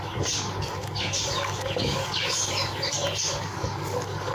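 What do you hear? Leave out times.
Chopped onions sizzling and crackling in hot oil in a non-stick wok while being stirred with a spatula, with a few sharp knocks of the spatula on the pan.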